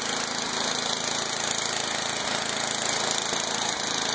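Craftsman 9 hp, 28-inch two-stage snowblower's gasoline engine running steadily with the choke off and the throttle set.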